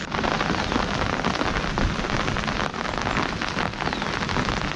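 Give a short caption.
Steady rain falling, with a scatter of individual drops striking close by.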